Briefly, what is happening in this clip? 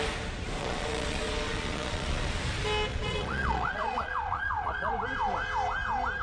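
Busy city traffic noise.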